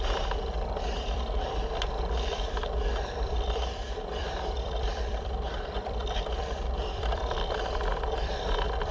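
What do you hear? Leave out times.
Road bike climbing on an asphalt road: steady road and tyre noise with a deep rumble.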